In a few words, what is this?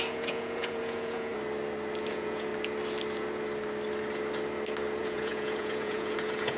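spoon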